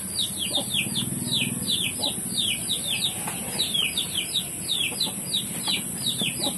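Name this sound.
bird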